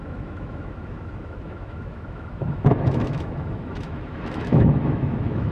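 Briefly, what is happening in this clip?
Ice breaking off an iceberg's arch and crashing into the sea: a series of heavy rumbling crashes and splashes.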